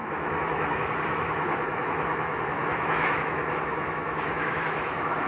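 Steady, loud machine noise with an even rumble.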